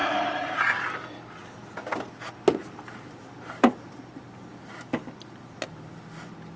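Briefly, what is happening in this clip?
Hands working on parts and a hand-held camera in an engine bay.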